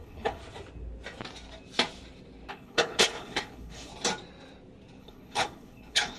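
Irregular sharp metal clanks and knocks, about ten of them, with some rubbing in between, as a finned tubular heating element is worked out through the sheet-metal heater chamber of a reflow oven.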